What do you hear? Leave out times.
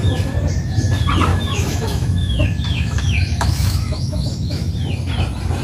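Birds chirping in runs of short falling calls, with a few sharp clicks between them.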